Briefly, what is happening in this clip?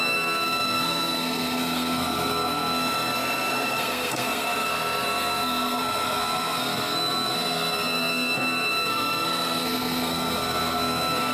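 3D printer's stepper motors and fan running through a laser-engraving job.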